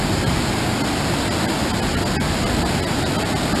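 Steady rushing of a river's whitewater rapids in flood, running at about 2,100 cfs.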